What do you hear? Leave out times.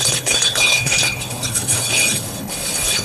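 Crisp clinking and tapping of small hard objects handled close to the microphone, with short ringing high notes.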